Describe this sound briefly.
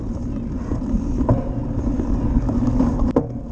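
Riding noise of a cyclocross bike on a bumpy grass course: a steady low rumble of tyres and wind on the microphone, with scattered sharp clicks and rattles from the bike over the bumps.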